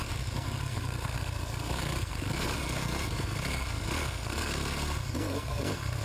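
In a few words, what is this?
dirt bike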